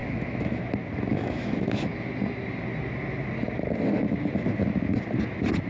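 Steady hiss of heavy rain and wind with a faint steady high tone, broken by knocks and rustles about a half and one and a half seconds in and a run of them through the last two and a half seconds.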